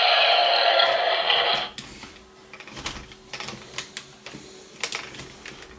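A loud rushing noise for about two seconds, then scattered clicks and knocks of hard plastic toy figures being handled and moved on a tabletop.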